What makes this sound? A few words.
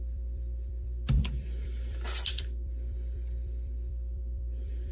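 desoldering pump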